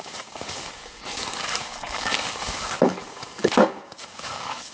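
Footsteps crunching in snow, with one hard knock about three seconds in and two more in quick succession just before four seconds.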